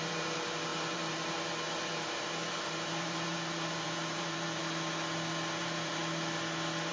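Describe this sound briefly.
CNC router spindle running steadily as its thin bit mills a carbon fiber sheet: a constant hum with a few steady tones over an even hiss.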